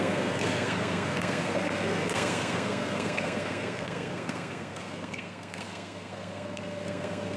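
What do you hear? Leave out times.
Badminton racket strikes on shuttlecocks during a fast feeding drill: sharp, irregularly spaced clicks over a steady background hum.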